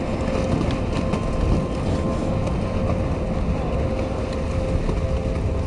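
Erupting volcanic spatter cone: a steady deep rumbling roar as lava fountains from the vent, with a few sharp crackles of flying spatter and wind on the microphone.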